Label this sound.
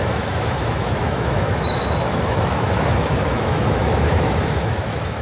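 ocean waves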